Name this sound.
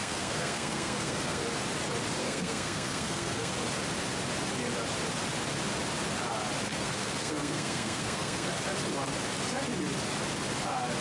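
recording hiss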